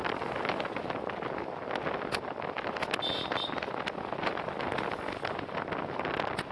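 Steady rush of wind on the microphone from a moving vehicle in heavy rain, with many scattered sharp ticks. A brief high chirp comes about halfway through.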